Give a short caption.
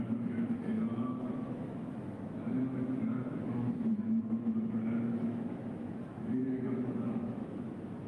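A man giving a speech through public-address loudspeakers, his voice amplified over a steady background haze.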